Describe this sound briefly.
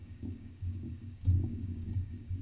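Typing on a computer keyboard: scattered key clicks over a low background hum.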